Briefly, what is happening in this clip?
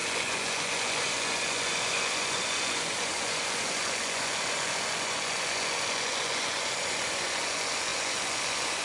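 Milwaukee Sawzall reciprocating saw cutting through a copper espresso-machine heat-exchange boiler.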